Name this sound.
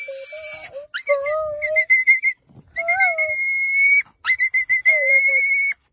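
dog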